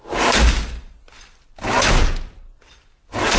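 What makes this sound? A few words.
ice saw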